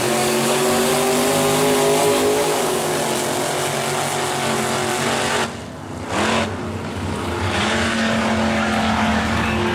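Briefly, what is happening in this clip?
Two vintage drag-racing cars launching side by side and running flat out down the strip, engines at full throttle.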